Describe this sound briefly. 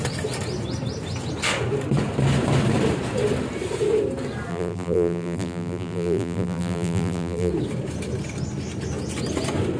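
Domestic pigeons cooing over and over in a loft, with a few sharp knocks or wing flaps.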